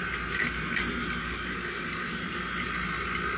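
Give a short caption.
OO-gauge model Class 08 diesel shunter running along its track: a steady whirring hiss from the small motor and wheels on the rails.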